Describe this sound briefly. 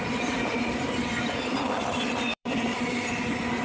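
Double-stack container freight train rolling past: a steady rumble of steel wheels on the rails, with thin, wavering squeals from the wheels coming and going.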